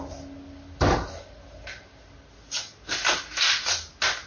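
A deck of tarot cards being shuffled by hand: a couple of short papery strokes near the start, a pause, then a quick run of strokes about three a second.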